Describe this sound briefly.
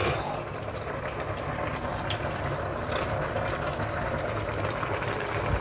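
A metal spoon stirring thick ogbono soup in a stainless-steel saucepan, clinking and scraping against the pot many times over a low steady hum.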